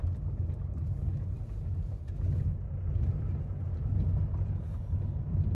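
Steady low rumble of a moving vehicle's engine and tyres, heard from inside the cabin, with a brief hiss near the end.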